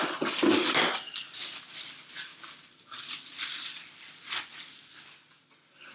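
Cardboard box flaps and crinkling clear plastic packaging as a camera lens is pulled from its box and unwrapped: an irregular run of rustles and crackles, loudest about half a second in.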